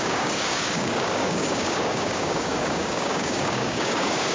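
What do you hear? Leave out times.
Loud, steady rush of freefall wind blasting across a camera microphone during a skydive.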